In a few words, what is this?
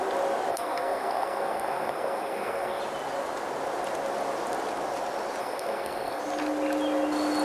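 campfire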